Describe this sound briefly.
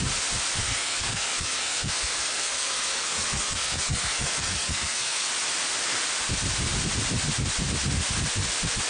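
Steady hiss of wind and road noise from a Honda Gold Wing motorcycle riding a dirt road.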